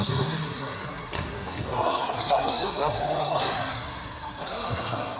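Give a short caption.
Basketball bouncing on a hardwood court during play in a large gym hall, with sneakers squeaking and players' voices calling out.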